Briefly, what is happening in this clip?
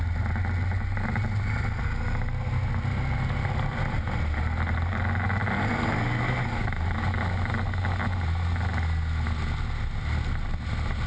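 Motorcycle engine running steadily at road speed, under a heavy rush of wind over the microphone and spray hiss from the wet road.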